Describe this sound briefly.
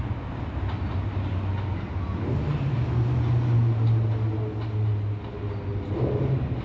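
New York City subway train approaching and running through an elevated station: a steady low rumble.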